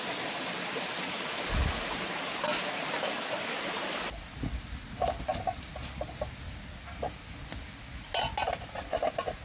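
Steady rush of running water with a few sharp clicks, cut off abruptly about four seconds in. After it come irregular short clicks and taps, bunched together near the end.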